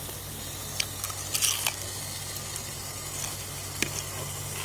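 A few light clicks and taps of a fork against a plate over a steady hiss and low hum.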